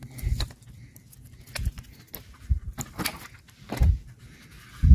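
Handling noise from the camera and the painted rifle stock: scattered faint clicks and rustles, with a low thump about four seconds in and a louder cluster of thumps near the end.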